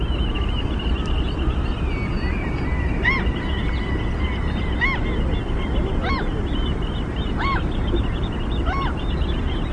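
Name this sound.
bird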